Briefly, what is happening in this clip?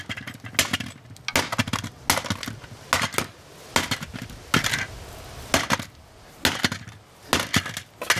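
A golf club repeatedly smashing the housing of a G-Force BJ-350 jigsaw.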